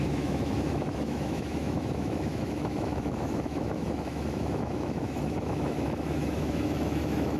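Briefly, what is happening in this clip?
Alsthom diesel-electric locomotive 4218 working its engine hard as it pulls the train, heard from right alongside it, over a steady clatter of wheels on the rails.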